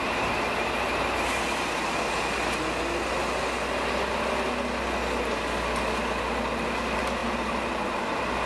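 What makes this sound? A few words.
garbage truck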